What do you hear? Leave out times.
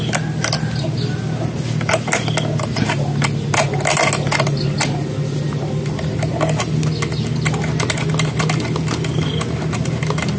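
Small open-end wrench clicking and scraping against a metal fitting on a brush cutter's carburetor as the fitting is loosened and taken off. The light metal clicks are irregular.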